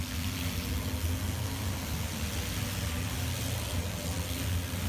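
Engines of several demolition derby cars running loud together: a deep, continuous rumble with a steady hiss over it.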